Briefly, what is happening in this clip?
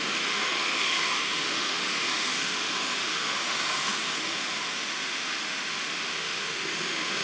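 Steady outdoor background hiss with no distinct event.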